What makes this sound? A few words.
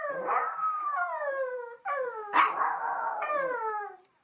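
dog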